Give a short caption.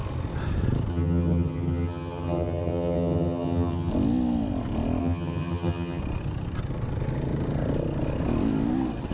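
Two-stroke engine of a 2023 KTM 250 XC dirt bike under way on rocky single track, its revs rising and falling again and again over a steady low rumble, with occasional knocks and clatter from the rough trail.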